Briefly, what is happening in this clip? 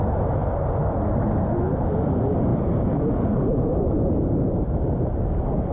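Steady low wind rumble on the GoPro's microphone mixed with the rolling and rattle of a 2017 Specialized Stumpjumper mountain bike's tyres on a dirt singletrack.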